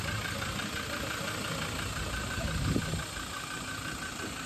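Ford Ranger pickup's diesel engine idling steadily with a light regular clatter, swelling briefly about three seconds in.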